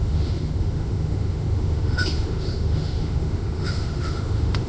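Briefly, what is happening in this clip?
Geese honking, short calls in small groups several times, over a steady low rumble.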